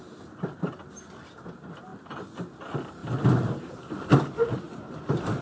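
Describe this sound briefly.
Paris Métro MF-01 train on steel wheels running along curved elevated track, heard from inside the front of the train.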